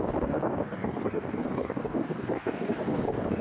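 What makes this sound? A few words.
wind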